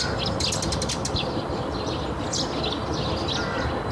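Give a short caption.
Eurasian tree sparrows chirping: a constant stream of short, high chirps with softer, lower warbling notes now and then.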